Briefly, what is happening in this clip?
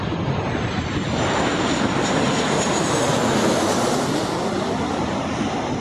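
Jet airliner passing low overhead on landing approach.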